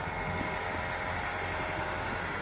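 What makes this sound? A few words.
tractor engine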